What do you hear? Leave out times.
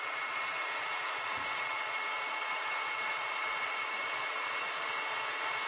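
Electric heat gun running steadily: the rush of its fan blowing air, with a steady high whine over it.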